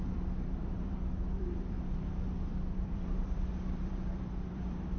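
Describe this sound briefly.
The Fukumaru passenger ferry's engine running steadily with a low hum and rumble as the boat comes alongside the pier.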